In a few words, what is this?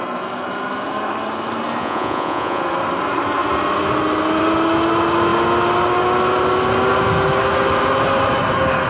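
electric dirt bike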